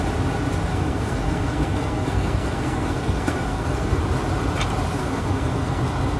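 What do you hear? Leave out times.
Steady low background noise, like a fan or machinery running.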